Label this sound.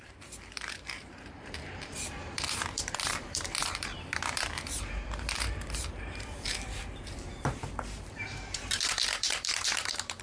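spray can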